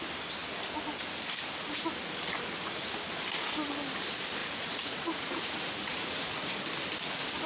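Forest ambience: a steady high-pitched insect drone, with short faint animal calls and scattered clicks and rustles of dry leaves and sticks underfoot and in hand.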